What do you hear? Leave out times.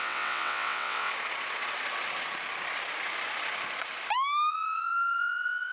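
Dennis Sabre fire engine's siren sounding in bursts over steady engine noise.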